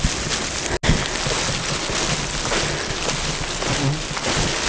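Rain falling, a steady dense hiss of drops that breaks off for an instant about a second in.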